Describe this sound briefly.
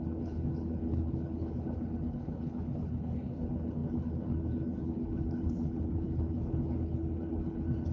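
Steady drone of a Boeing 737's jet engines and rushing air heard from inside the cabin during the climb after takeoff, with a low hum and a few steady tones held through it. A few faint clicks come and go.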